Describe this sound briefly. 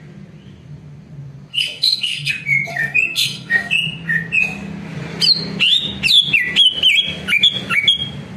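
Caged cucak ijo (green leafbird) singing loud, fast chattering phrases of sliding, whistled and clicking notes, in four bursts with short pauses between them. A steady low hum runs underneath.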